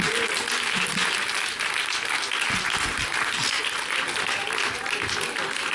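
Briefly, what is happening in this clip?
Church congregation applauding, a dense patter of many hands clapping at the close of a sermon.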